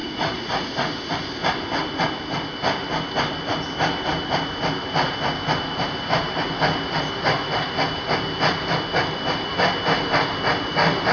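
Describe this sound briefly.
Steam locomotive working as it approaches, its exhaust chuffing in an even rhythm that grows steadily louder.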